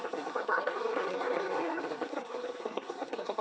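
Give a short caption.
Motorcycle engine idling with a rapid, even putter, over street voices.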